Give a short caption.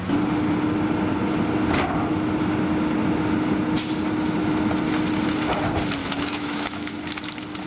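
Peterbilt 520 McNeilus rear-loader garbage truck running at a steady raised engine speed, its hydraulics working, with cracking and knocking as bulky waste and palm fronds are loaded and packed.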